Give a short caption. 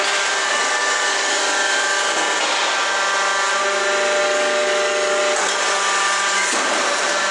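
QFT5-20 semi-automatic hydraulic concrete block machine running through its cycle.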